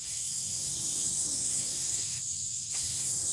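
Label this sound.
spray can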